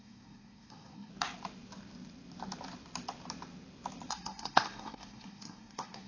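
Typing on a computer keyboard: a run of faint, irregular key clicks that starts about one and a half seconds in and stops near the end.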